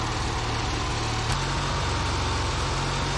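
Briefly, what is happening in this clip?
Riding lawn mower's small engine running steadily as the mower is driven.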